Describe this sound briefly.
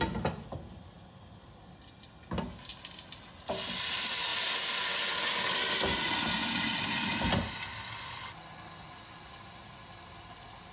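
Dumplings frying in a little oil in a pan, a faint sizzle with scattered clicks and knocks as they are set in and the lid is handled.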